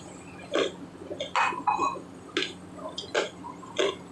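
Eating a crisp raw vegetable salad with wooden chopsticks: a sharp, crisp click about every three-quarters of a second, six in all.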